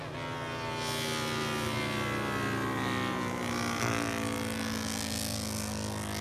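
Racing motorcycle engines running hard on a circuit, their pitch falling steadily for a few seconds, with a sudden step in the engine note about four seconds in.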